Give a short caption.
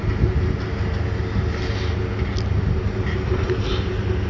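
Vehicle engine idling steadily, a low even hum.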